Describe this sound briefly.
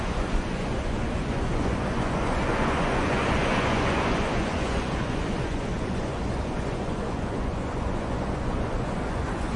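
Distant ocean waves washing onto a sandy beach, with three wave swells rising and falling over a steady low rumble of wind.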